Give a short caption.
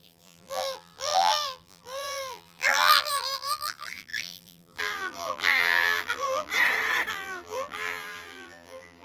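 A baby laughing in short, repeated bursts of belly laughs and giggles.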